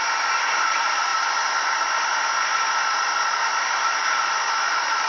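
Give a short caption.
Hot air gun running steadily, a whirring fan with an even hiss of air, heating a BGA graphics chip to reflow its solder joints.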